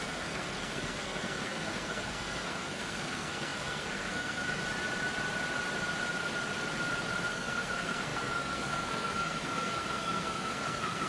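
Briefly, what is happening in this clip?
Steady rushing of a waterfall in a cave, over soft held notes of the film score.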